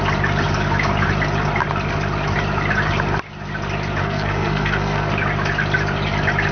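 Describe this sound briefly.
Aquarium water circulation: steady trickling and bubbling over a constant low hum.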